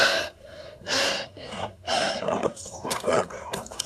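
Heavy gasping breaths through a mouth full of food: four breathy huffs about a second apart, the first the loudest.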